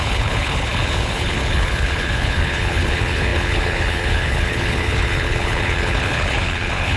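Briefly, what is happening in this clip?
Kawasaki Ninja 250 motorcycle engine running at steady cruising revs, its drone drifting slowly up and down through the curves, under a heavy low rumble of wind on the microphone.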